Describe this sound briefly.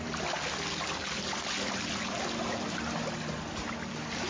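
Water splashing and trickling in an irregular patter, over a low steady hum.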